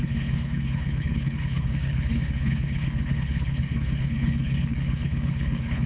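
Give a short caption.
A vehicle engine idles steadily.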